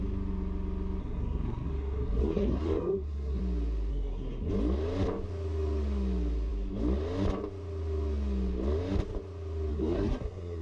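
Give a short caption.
Two pickup engines revved in turn at a standstill. First the Ford F-150 PowerBoost's 3.5 L twin-turbo V6 idles.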